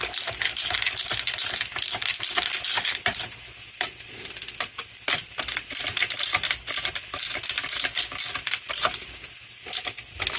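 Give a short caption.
Small metal carburetor parts and linkage being handled, with quick light clicking and rattling.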